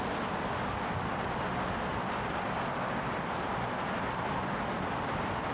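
Steady road traffic noise: an even rumble with no single vehicle standing out.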